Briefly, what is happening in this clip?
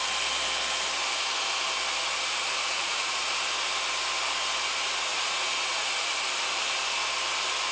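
Three-inch polishing machine running steadily, its yellow foam pad working a tail-light lens: a constant whir with a faint whine that holds the same level throughout.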